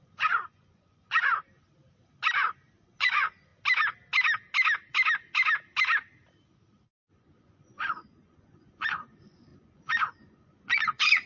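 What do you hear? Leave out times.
Grey francolin calling with sharp, shrill repeated notes.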